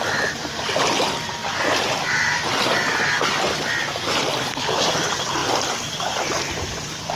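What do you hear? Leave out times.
Footsteps wading through shallow floodwater, a splash or slosh with each step in an even walking rhythm.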